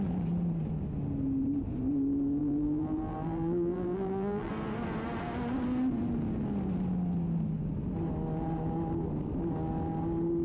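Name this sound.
race car engine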